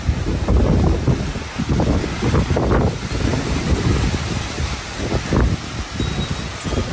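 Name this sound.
wind chime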